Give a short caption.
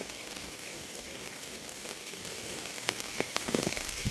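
Steady rain falling, an even hiss.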